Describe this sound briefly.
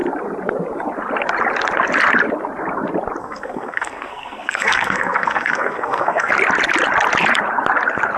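Underwater water noise heard through a submerged camera while snorkeling.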